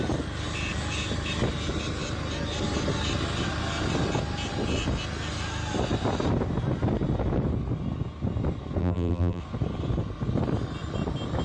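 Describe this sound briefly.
Wind buffeting the microphone on a moving open vehicle, over the drone of the engines of a large convoy of motorcycles.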